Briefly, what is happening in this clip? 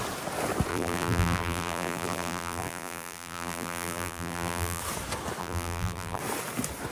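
Footsteps through dense low shrubs and young spruce: continual rustling and swishing of brush against legs and clothing, with wind on the microphone.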